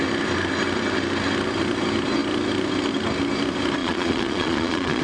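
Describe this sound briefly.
Caterpillar 385B L excavator's diesel engine running steadily as the machine digs and swings rock, with no clear impacts from the bucket.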